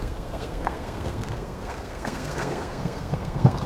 Keelung, Taiwan - Waves
Waves, Sony PCM D50